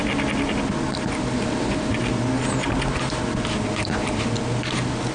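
Cotton swab being rubbed over the soldered pins of a surface-mount chip on a circuit board to scrub off sticky flux residue: faint scratching with scattered light ticks over a faint steady hum.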